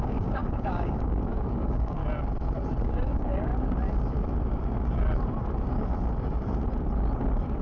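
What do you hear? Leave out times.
Car cabin road noise at motorway speed: a steady low rumble of tyres and engine.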